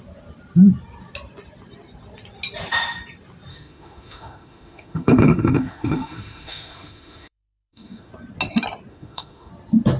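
Metal fork clinking and scraping against a ceramic plate while cake is eaten, in scattered short clinks and scrapes.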